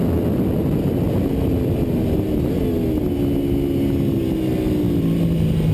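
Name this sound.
motorcycle engine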